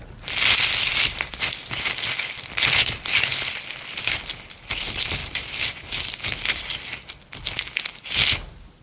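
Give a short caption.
Hands squeezing, pressing and folding a large batch of glittery slime.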